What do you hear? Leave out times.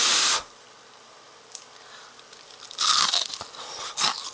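Hot frying oil crackling and popping irregularly in a pan as vegetable tempura fries and is lifted out with chopsticks.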